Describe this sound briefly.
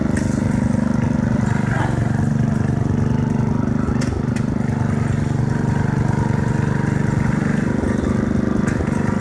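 Small riding lawn mower engine running steadily as the mower drives through shallow water, its pitch shifting slightly a few times.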